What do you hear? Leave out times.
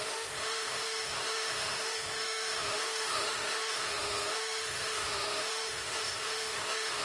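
Toro STX-38 stump grinder running steadily while its cutter wheel grinds into a tree stump. The engine note sags and recovers briefly a few times as the wheel bites and loads the engine.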